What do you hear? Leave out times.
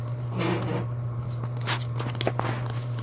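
Folded paper of a handmade blind bag being handled and unwrapped.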